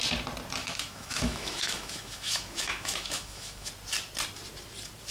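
Tarot cards being shuffled and handled by hand: a scatter of faint, short clicks and slides of card on card.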